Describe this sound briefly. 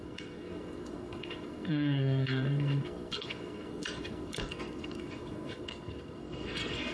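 Kitchen prep sounds: a few sharp clicks of a knife and utensils on a wooden cutting board and countertop.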